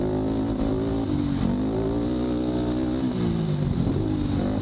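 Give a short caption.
Polaris Predator 500 sport quad's single-cylinder four-stroke engine being ridden hard on a dirt track.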